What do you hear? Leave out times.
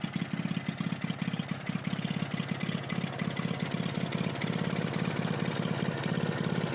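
Stuart Turner single-cylinder two-stroke engine of a vintage 50 V DC generating set running steadily with a rapid, even beat of firing strokes, driving the dynamo under the load of a board of lit bulbs.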